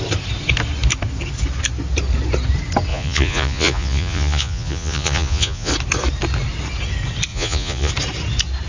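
Close-up eating sounds of someone chewing grilled fish: wet lip-smacks and mouth clicks coming irregularly, many per second, over a steady low rumble.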